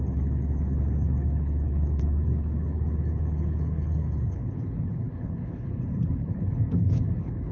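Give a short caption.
Car engine and tyre noise heard inside the cabin while driving: a steady low rumble.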